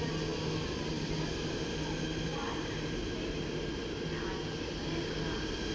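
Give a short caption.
KTM ETS electric train at close range, a loud, steady hum with a low droning tone that swells and eases slightly.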